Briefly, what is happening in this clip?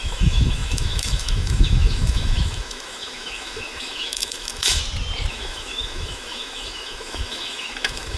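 Forest ambience: a steady high insect drone with chirping.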